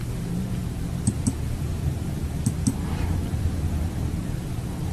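Computer mouse double-clicking: pairs of sharp, faint clicks about a fifth of a second apart, three times, over a low steady hum.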